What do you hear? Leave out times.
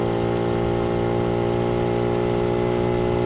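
50cc Panterra dirt bike engine running under acceleration.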